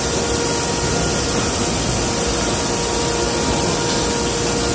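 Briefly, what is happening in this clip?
Steady factory machinery noise with several constant hums, unchanging throughout: the running equipment of a cheese-making plant.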